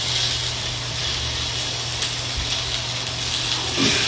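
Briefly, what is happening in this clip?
Meat skewers sizzling steadily on a hot grill pan.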